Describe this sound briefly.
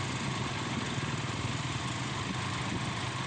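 A large engine idling steadily.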